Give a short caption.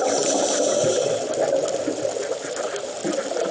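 Scuba regulator breathing underwater.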